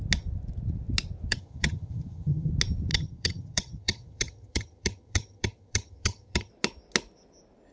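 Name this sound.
hand tool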